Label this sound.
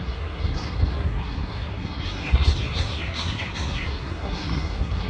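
birds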